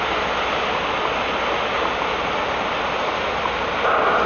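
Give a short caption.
Steady rushing hiss of water from a passing container ship's wash and the waves along its hull.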